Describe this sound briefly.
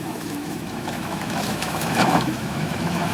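Hummer H3 engine revving up and easing off as it crawls over a rough off-road trail, with tyres working over loose rock.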